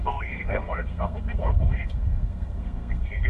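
A person's voice talking, in phrases that break off briefly about two seconds in, over a steady low hum.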